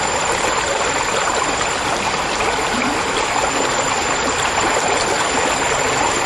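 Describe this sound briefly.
Stream water running with a steady rush.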